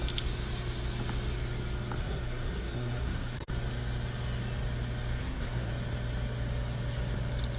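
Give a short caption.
Steady low mechanical hum throughout.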